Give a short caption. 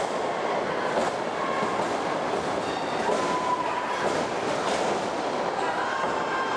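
Steady, echoing din of a crowd yelling in a large gym, with single shouts held on one pitch and a few faint thuds from wrestlers hitting the ring mat.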